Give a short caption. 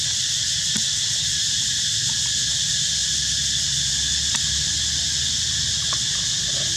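A steady, high-pitched drone of insects calling together, unchanging throughout, over a low rumble.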